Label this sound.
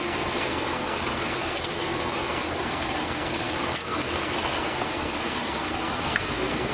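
forklift engine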